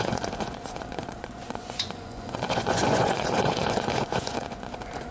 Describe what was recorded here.
cooking a pot of oatmeal on an inductive stove.